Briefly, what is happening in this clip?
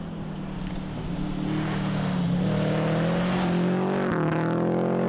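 Rally car engines at full throttle on a snow stage. One car revs up through several quick gear changes and passes close.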